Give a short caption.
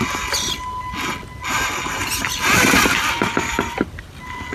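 Radio-controlled scale rock crawler driven in three short bursts: whirring drivetrain over a thin steady whine.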